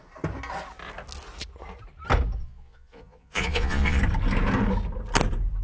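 Knocks and thumps from an operator climbing into a tracked skid steer's cab and shutting the cab door, with one sharp thump a little over two seconds in. About halfway through, a louder low steady rumble starts and runs for about two seconds, with another thump near its end.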